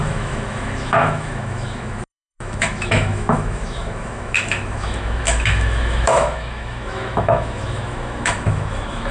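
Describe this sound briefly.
Rolling pin knocking and rolling against a round rolling board (chakla) as dough is rolled out flat.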